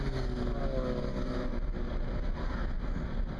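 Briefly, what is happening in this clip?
Steady road and engine noise inside a moving car's cabin, with a deep low rumble.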